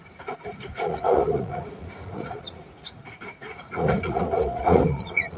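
A five-day-old cockatiel chick giving several short, high peeps in the second half, among bouts of soft rustling in the wood-shaving nest bedding.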